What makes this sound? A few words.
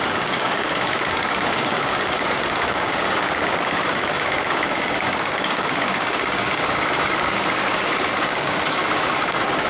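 boat engine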